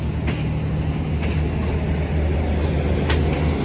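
Diesel generator in a passenger train's power van running with a steady low drone, with a few sharp clicks over it.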